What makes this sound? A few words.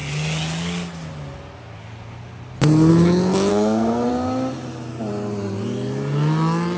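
car engine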